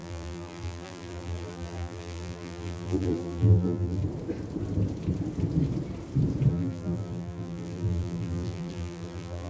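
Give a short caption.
Heavy rain pouring steadily.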